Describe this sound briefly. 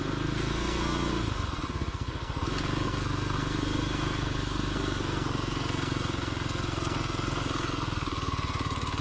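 Motorcycle engine running steadily while riding off-road.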